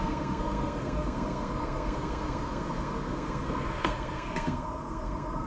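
Steady machine hum carrying a faint high tone, broken by three sharp clicks in the second half.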